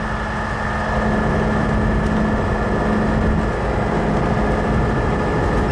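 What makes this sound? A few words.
tow truck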